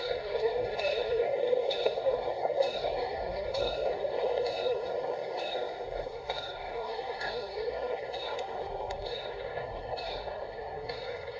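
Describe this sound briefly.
Garden-scale model train running on outdoor track: a steady whirring from motor and gears.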